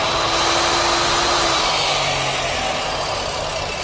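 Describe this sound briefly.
Huspanda HCD3551 355 mm abrasive cut-off saw with its 2500 W brushed electric motor running at full speed with no load, the cutting disc spinning free. It gives a steady whine that wavers slightly in pitch, and it runs very strongly.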